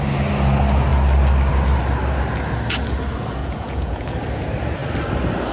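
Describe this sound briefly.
Road traffic.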